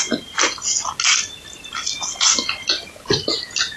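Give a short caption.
A person chewing food close to the microphone: a steady run of short, wet mouth clicks and smacks.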